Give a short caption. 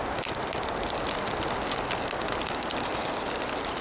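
Wood fire crackling faintly, with irregular sharp pops.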